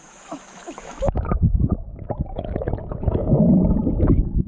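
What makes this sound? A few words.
water splashing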